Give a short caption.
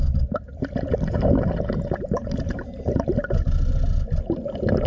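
Underwater scuba breathing.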